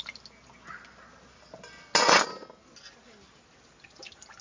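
Aluminium bowls and plates clinking, with one brief loud metallic clatter about two seconds in, and small sounds of water as cut vegetables are handled in a bowl of water.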